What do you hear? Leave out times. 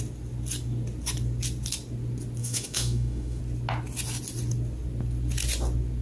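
A kitchen knife cutting notches into a raw carrot held in the hand.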